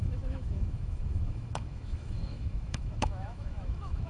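Hands striking a volleyball: one sharp smack a little under two seconds in, then two more about a third of a second apart near the end. Under them is a steady low wind rumble on the microphone, with faint voices.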